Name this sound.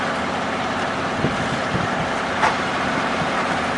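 sawmill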